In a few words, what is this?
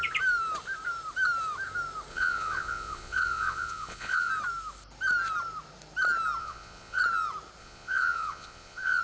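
bird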